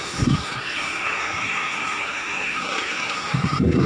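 Steady background hum with a few low bumps of phone handling noise on the microphone, the loudest near the end.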